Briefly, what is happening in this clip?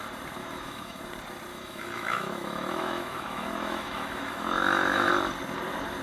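Four-stroke single-cylinder dirt bike engine heard close up from on board, revving up and easing off as the bike rides a rough trail.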